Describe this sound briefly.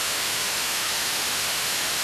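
KSLV-II 7-tonf-class liquid-oxygen/kerosene rocket engine firing on a test stand.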